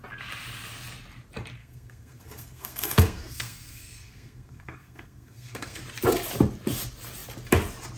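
Things being handled on a tabletop: soft rustling at first, then a string of sharp knocks and taps, the loudest about three seconds in and a cluster of them near the end.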